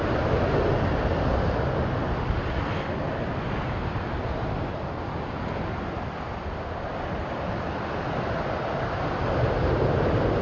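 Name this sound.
ocean surf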